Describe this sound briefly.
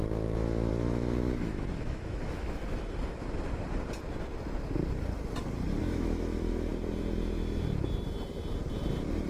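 KTM Duke 390's single-cylinder engine pulling hard through its stock exhaust, heard from the saddle.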